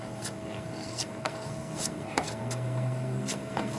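Plastic body-filler spreader scraping polyester glazing putty across a primed steel car door in short, faint, irregular strokes.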